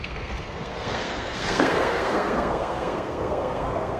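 Small wave breaking and washing up the sand about one and a half seconds in, then fading away over a couple of seconds, over a steady low wind rumble on the microphone.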